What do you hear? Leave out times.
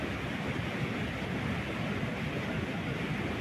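Fast white-water river rushing steadily and loudly, an unbroken wash of churning rapids.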